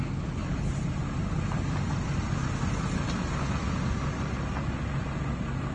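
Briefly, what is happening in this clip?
Pickup truck engines running with a steady low hum, heard from inside a pickup's cab, as a Ram pickup towing a loaded flatbed trailer pulls slowly past close alongside.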